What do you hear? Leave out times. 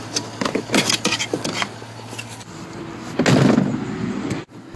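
Hand tools working on a car seat's floor fixings: scattered clicks and knocks.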